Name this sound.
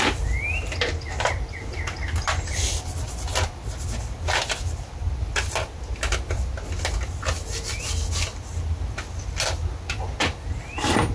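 bird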